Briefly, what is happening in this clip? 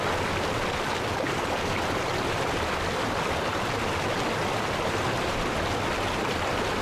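Ocean surf: a steady rush of breaking water, even in level throughout, with no rise and fall of single waves.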